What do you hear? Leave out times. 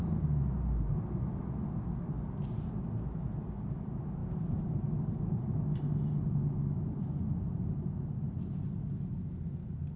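2009 Nissan 370Z's 3.7-litre V6 heard from inside the cabin, breathing through a Fast Intentions exhaust with carbon-fibre resonators and non-resonated high-flow cats.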